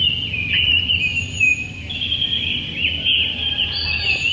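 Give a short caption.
Caged lovebirds chattering in rapid, high-pitched chirps and squeaks.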